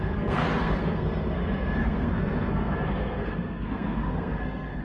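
Helicopter flying overhead: a steady rotor and engine drone with a thin high whine, fading slowly toward the end. A brief rush of noise about half a second in.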